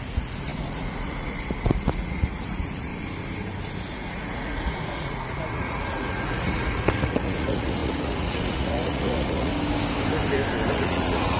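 Indistinct murmured talk among a small gathered group over a steady low rumble, with a few sharp clicks about one and a half seconds in and again about six and a half seconds in.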